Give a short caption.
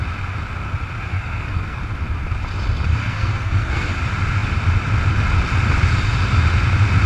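Airflow of a paraglider in flight rushing over the camera microphone.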